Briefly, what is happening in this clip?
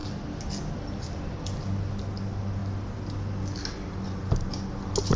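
Flamin' Hot Cheetos being chewed.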